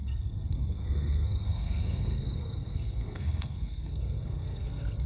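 Insect trilling steadily at one high pitch over a low rumble, with one sharp click about three seconds in.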